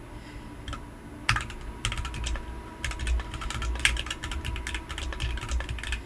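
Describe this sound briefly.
Typing on a BM43 40% mechanical keyboard fitted with Ms Piggy switches: quick, continuous key clacking in runs, with brief pauses between bursts.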